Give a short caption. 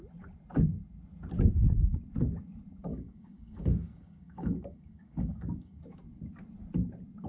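Small waves slapping against a NauticStar fiberglass boat hull in quick, irregular knocks of uneven strength, over a steady low hum.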